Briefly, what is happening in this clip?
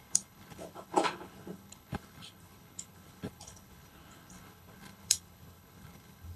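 Handmade mini revolver's steel mechanism being worked by hand.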